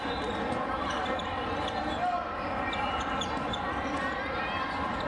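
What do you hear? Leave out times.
Volleyball rally in a big echoing hall: the ball is struck and bounces off hands and floor amid the steady din of other games and crowd chatter.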